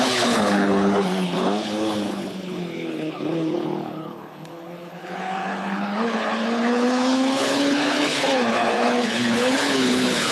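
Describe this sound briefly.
Hatchback race car's engine revving up and dropping back over and over as it is driven through a cone slalom.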